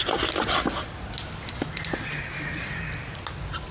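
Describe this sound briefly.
Knife work and handling of a raw whole chicken on a cutting board: scattered knocks and taps of the blade and carcass against the board, with short stretches of wet, crackly rustling as the meat is cut and pulled apart. A few sharp knocks stand out.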